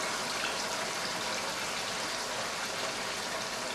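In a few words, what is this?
frying oil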